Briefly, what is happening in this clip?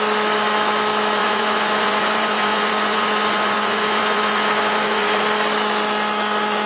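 Onboard sound of an RC model plane in low flight.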